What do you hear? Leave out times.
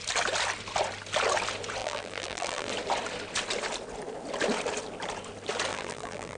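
Water splashing in irregular bursts as hands paddle in the sea beside a floating board.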